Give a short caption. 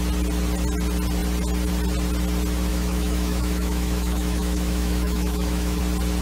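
Steady low electrical mains hum with faint background hiss.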